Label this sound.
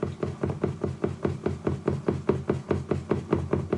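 spoon stirring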